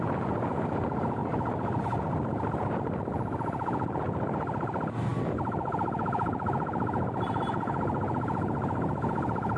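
Emergency-style siren from the motorcade's escort pickup, holding a wavering tone and then switching about halfway through to a rapid warble, over a steady rumble of wind on the microphone and motorcycle and car traffic.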